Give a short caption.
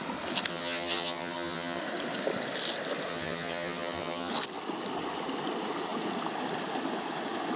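Rain-swollen muddy stream rushing fast over rocks, a steady rushing of water.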